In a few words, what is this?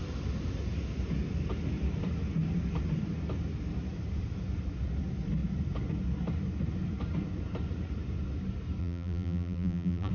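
steam train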